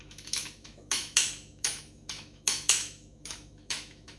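A ratchet wrench clicking in a run of sharp, separate clicks, about two to three a second, as it is worked back and forth on the crankshaft snout of a Holden 253 V8 bottom end to turn the crank.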